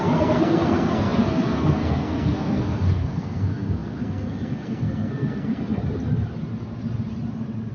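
Garbage truck's diesel engine running as the truck pulls past and drives away, loudest at first and then fading.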